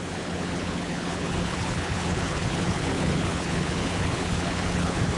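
Steady hiss with a low hum underneath.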